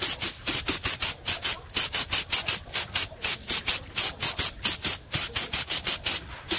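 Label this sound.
spray gun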